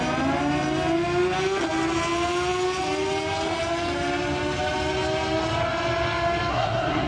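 Two litre-class sportbikes, one a Suzuki GSX-R1000 with an inline-four engine, at full throttle down a drag strip from the launch. The engine note climbs in pitch and dips briefly at each upshift, about four times through the run.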